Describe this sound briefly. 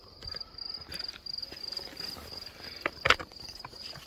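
A cricket chirping in rapid, even pulses at one high pitch.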